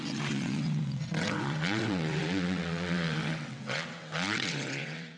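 Dirt bike engine revving, its pitch climbing and dropping with a few throttle blips, then cutting off suddenly near the end.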